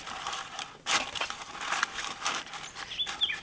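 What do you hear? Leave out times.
Leaves being handled and laid in place, crackling and crinkling in irregular sharp snaps.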